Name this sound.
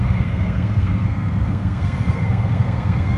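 construction machinery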